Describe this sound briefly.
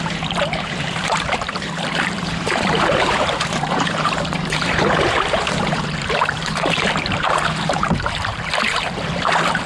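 Kayak paddling: the double-bladed paddle dipping and splashing on alternate sides while water rushes and laps along the inflatable hull, over a steady low hum.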